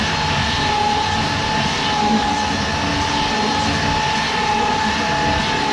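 Handheld electric power tool running continuously at steady speed, a constant motor whine over a rushing noise, as it works the wood.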